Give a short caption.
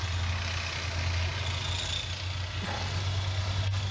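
Heavy military vehicle's engine running.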